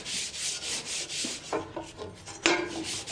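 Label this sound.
sanding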